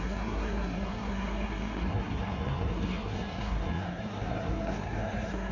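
Tractor diesel engine running steadily, a constant low hum.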